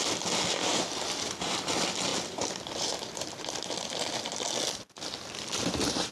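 Paper tissue crinkling and rustling in a quick string of small crackles as sticky slime is wiped off the hands. It breaks off for a moment about five seconds in.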